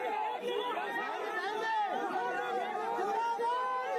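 A crowd of men talking loudly over one another, many voices at once with no break.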